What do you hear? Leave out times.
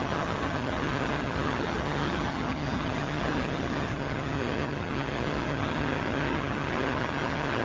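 Steady motor-vehicle noise: a vehicle running.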